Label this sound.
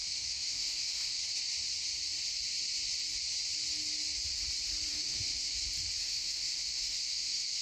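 insects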